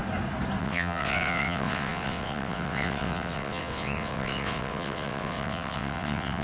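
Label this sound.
kitten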